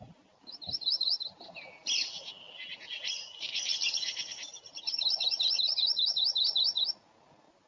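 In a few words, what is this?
bird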